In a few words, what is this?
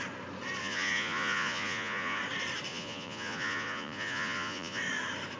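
crow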